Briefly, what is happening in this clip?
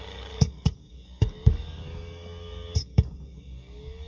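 Twin small cooling fans on a Raspberry Pi 4 aluminium case running with a steady hum and a high whine, loud just after power-on because the fans are worn from long use.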